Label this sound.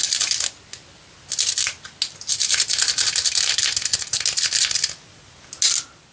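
lock pick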